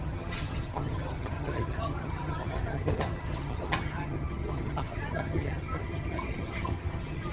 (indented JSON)
{
  "title": "Shanghai, China - In the subway",
  "date": "2013-11-21 16:12:00",
  "description": "walking in the Yuyuan Garden station, from Yuyuan Garden Station to East Nanjing Road Station, Binaural recording, Zoom H6+ Soundman OKM II",
  "latitude": "31.24",
  "longitude": "121.48",
  "altitude": "6",
  "timezone": "Asia/Shanghai"
}